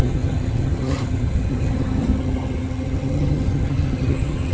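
Cabin noise of a BKM 321 trolleybus riding along: a low rumble that swells and eases a few times, under a steady electrical hum.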